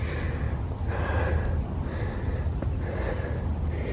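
A hiker breathing hard, about one breath a second, winded after climbing a hill, over a low steady rumble.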